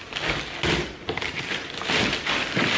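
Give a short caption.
Plastic mailing bag being torn open and handled: irregular crinkling and crackling with sharp snaps as the plastic is pulled apart and the packaging inside is drawn out.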